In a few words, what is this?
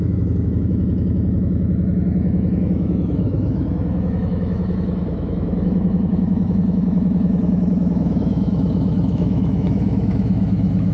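motorcycle exhaust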